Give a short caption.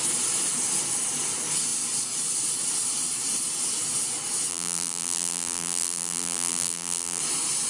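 Gas brazing torch flame hissing steadily and high while it heats the edge of a cane-sugar mill hammer, brazing on TufCote hardfacing cord.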